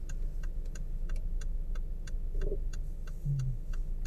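Car idling with a steady low rumble while its indicator ticks evenly, about three clicks a second.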